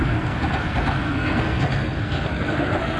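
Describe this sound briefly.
Steady running noise of a narrow-gauge sugar cane train, its DIEMA diesel locomotive's engine and the loaded cane wagons rolling, heard from a vehicle driving alongside, whose own road and wind noise mixes in.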